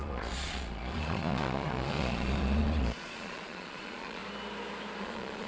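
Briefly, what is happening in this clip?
Front-loading garbage truck's diesel engine revving up and down to drive the hydraulic arms as a container is tipped over the cab, with metal clanks.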